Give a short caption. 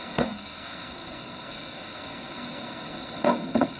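Sharp knocks of something hard on a hard surface.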